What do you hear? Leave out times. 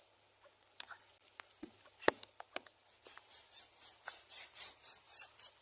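Scattered clicks and rustles of dry grass and twigs as the birds shift in a greater coucal nest.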